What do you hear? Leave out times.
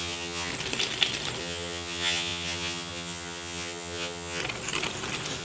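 Hand mister spraying water into a glass terrarium in several short hissing bursts, with water pattering on the glass and leaves.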